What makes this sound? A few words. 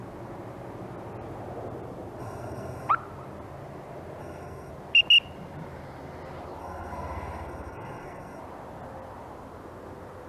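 police siren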